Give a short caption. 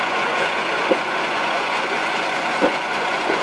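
Class 52 'Western' diesel-hydraulic locomotive D1013 with twin Maybach engines idling steadily while standing.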